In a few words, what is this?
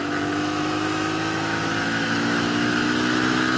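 motorcycle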